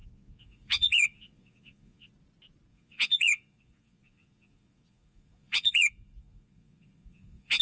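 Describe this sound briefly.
Sooty-headed bulbul (kutilang) calling.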